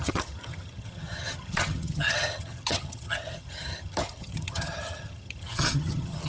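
A large knife striking wood: several sharp chopping blows about a second apart.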